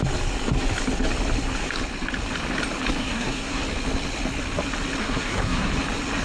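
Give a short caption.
Specialized Status 140 mountain bike being ridden down a rocky dirt trail: a steady rumble of tyres rolling and the bike rattling.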